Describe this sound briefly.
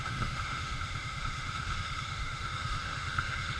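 ATV engine running steadily at idle, a fast low pulsing rumble that holds the same pitch throughout, with a steady high drone above it.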